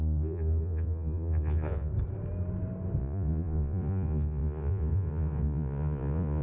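Nanrobot electric scooter's hub motor whining as it speeds up, the whine rising slowly in pitch over a steady rumble of tyres and wind. A few sharp knocks come about one and a half seconds in.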